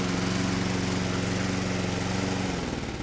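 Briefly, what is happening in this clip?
Briggs & Stratton Quantum XM 5 hp single-cylinder four-stroke lawnmower engine running steadily just after being started.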